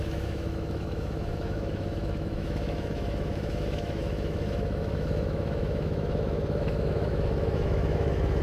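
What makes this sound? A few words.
wood chipper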